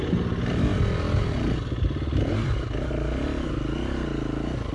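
Dirt bike engine running at low revs, its pitch rising and falling a few times as the throttle is worked.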